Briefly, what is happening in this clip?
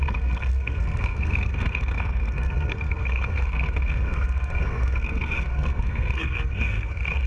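ATV engine running under way, its pitch rising and falling as the throttle changes, over a heavy low rumble from riding the rough, muddy trail.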